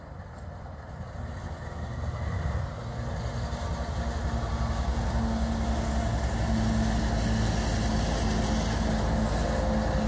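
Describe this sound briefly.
CSX GE ES44AH diesel-electric locomotive passing close by.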